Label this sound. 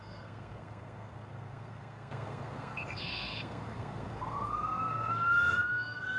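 siren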